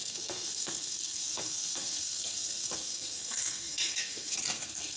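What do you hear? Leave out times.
Butter with garlic sizzling in a flat frying pan while a wooden spatula spreads it, scraping and tapping on the pan.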